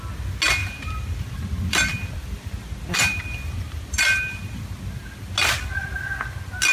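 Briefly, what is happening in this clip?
Machete chopping at a thin bamboo stem.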